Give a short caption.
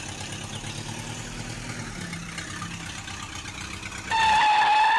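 Toy tractor's engine sound running steadily.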